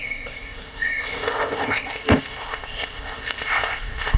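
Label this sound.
bird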